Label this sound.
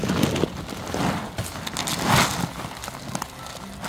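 plastic bag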